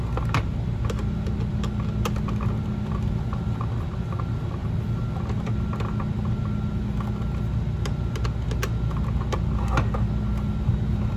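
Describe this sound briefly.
Scattered small clicks and taps of a screwdriver and hard plastic parts as screws are taken out of the bottom of a toy RC tank, over a steady low background hum.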